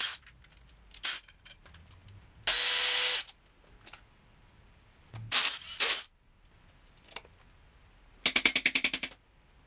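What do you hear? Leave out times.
Cordless impact wrench loosening bolts on a 4BD2T diesel engine block during teardown. It fires in many short bursts.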